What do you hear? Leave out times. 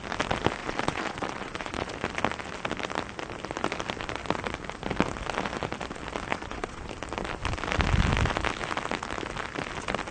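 Steady rain falling on a wet cobblestone street, a dense patter of drops.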